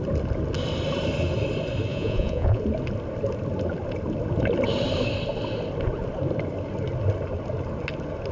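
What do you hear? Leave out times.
Muffled underwater water noise heard through a camera housing.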